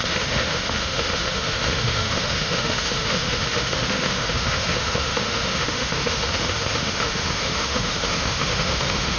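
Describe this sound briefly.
Small pond fountain running: a dome-shaped jet of water splashing steadily back into the pond, an even continuous splashing.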